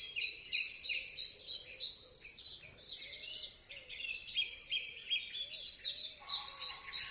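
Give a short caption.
Many birds chirping and singing at once in a dense chorus of quick, high chirps and trills, with a thin steady high note running under them.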